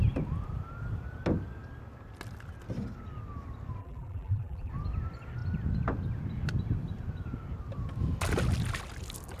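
A wailing siren, its pitch rising and falling slowly about every four seconds. Sharp knocks cut across it, the loudest about one and a half seconds in and a few more near the end.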